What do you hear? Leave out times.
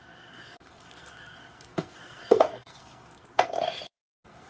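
Water splashing and dripping as a reptile hide is dunked into a water tub and lifted out.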